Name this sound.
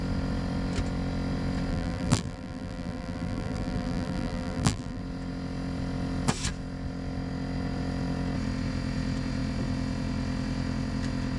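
motor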